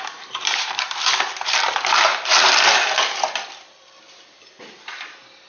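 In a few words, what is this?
plastic film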